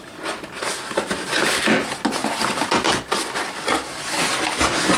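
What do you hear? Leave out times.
A parcel being opened by hand: packaging scraped, rubbed and torn in irregular strokes.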